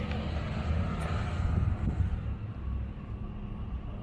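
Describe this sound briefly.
Street traffic: a motor vehicle drives past.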